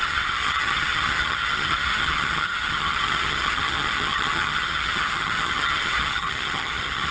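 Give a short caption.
Yamaha SX Viper 700 snowmobile's three-cylinder two-stroke engine running at a steady high pitch while riding at speed.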